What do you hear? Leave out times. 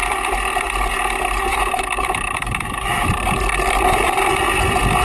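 Mountain bike rolling down a dirt singletrack.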